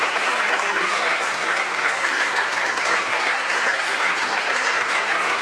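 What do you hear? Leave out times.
A large audience applauding: dense, steady clapping that holds at one level throughout.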